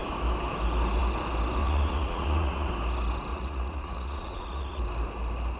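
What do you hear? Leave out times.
Yamaha Fazer 250 motorcycle on the move: a steady engine drone under a heavy low rumble of wind on the microphone.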